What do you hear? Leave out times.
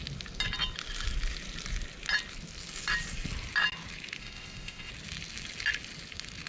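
Food sizzling in a frying pan, a steady hiss with irregular sharp pops and crackles.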